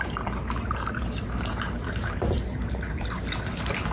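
Juice poured from a carton into a glass of ice: a faint trickle with small scattered ticks and crackles from the ice, and one sharper tick about halfway through.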